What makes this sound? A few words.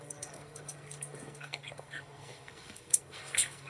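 dog chewing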